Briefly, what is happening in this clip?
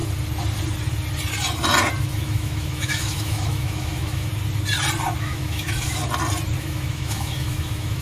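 Beaten eggs hitting hot oil in a steel kadhai, sizzling.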